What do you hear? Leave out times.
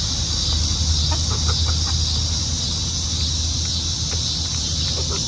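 Backyard hens clucking softly now and then as they peck at food.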